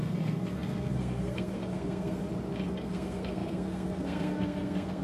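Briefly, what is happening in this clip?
Engine and road noise of a large vehicle cruising, heard from inside the cab: a steady drone with a constant low hum.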